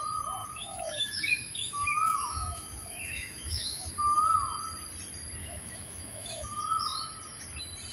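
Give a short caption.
Several birds calling and chirping.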